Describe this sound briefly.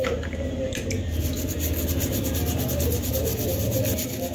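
Wet fingers rubbing and scraping the fleshy husk off a rudraksha seed, a steady rasping rub.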